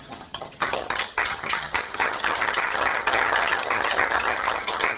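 Audience applauding: scattered claps at first, filling out into steady applause from about half a second in.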